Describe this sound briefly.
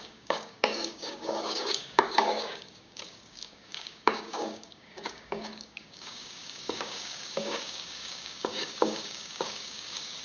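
Wooden spatula scraping and stirring through a thick gravy in a nonstick frying pan, irregular scrapes and knocks against the pan, over the steady sizzle of the gravy frying.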